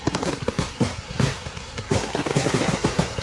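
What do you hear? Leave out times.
Aerial fireworks going off in a barrage.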